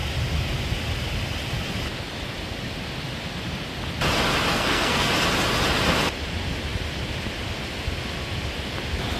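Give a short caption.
Steady rush of rain and swollen, fast-flowing floodwater in an urban stream.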